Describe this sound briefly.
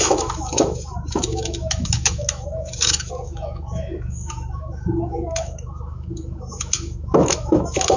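Irregular clicks, snaps and knocks of hard plastic as a car side mirror's folding mechanism is handled and worked on by hand.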